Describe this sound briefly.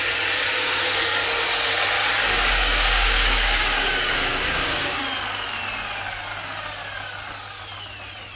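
Corded electric drill fitted with a wire wheel brush, running at speed and scouring a motorcycle swingarm.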